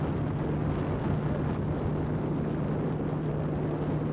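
Speedboat motor running steadily under way: a constant low hum beneath a heavy, even rush of wind and water.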